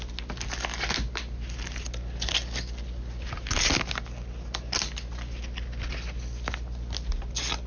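Thin plastic card sleeves crinkling and rustling as they are handled and a trading card is slid into one, with a louder crinkle about three and a half seconds in and a shorter one a second later.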